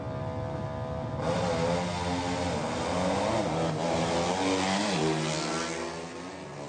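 Two motorcycles accelerating hard down a drag strip, their engine notes climbing in pitch and dropping back at each gear change. They get louder from about one and a half seconds in as they pass, then fade away near the end.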